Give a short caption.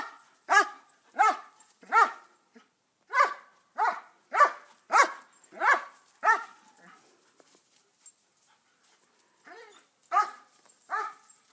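German shepherd barking in short groups of about three barks.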